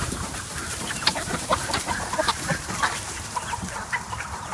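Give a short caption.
A flock of chickens clucking steadily, many short calls overlapping, as they crowd out of their coop, with scattered light clicks and rustles in the straw.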